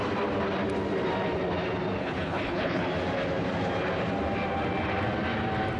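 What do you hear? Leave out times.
Airbus A320neo's Pratt & Whitney PW1100G geared turbofan engines running at takeoff power: a loud, steady rush of jet noise with several whining tones that slowly fall in pitch.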